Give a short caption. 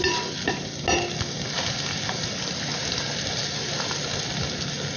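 Fried eggs sizzling steadily in oil in a ceramic nonstick electric skillet.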